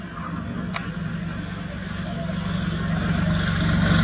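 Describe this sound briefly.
Motor vehicles passing one after another.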